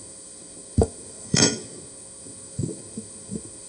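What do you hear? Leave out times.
Footsteps on a hard floor as a man walks up to a lectern: a series of soft thuds.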